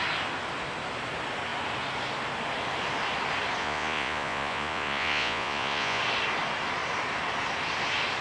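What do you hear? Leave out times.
Boeing 737-800's CFM56-7B jet engines running at low power as the airliner slows after landing and taxis off the runway.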